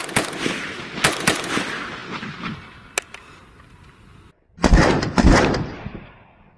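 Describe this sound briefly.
VULKAN-M bullpup AK rifle in 5.45 firing ordinary cartridges through its muzzle brake, unsuppressed. A run of shots opens.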